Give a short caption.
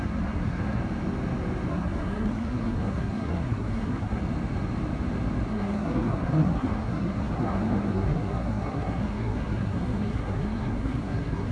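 Steady road and engine noise inside a moving car's cabin.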